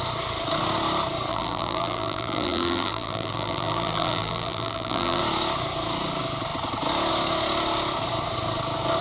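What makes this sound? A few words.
dirt bike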